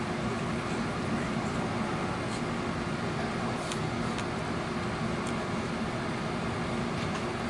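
Steady rumble of a passenger train running, heard inside the coach, with a constant low hum and a few faint ticks.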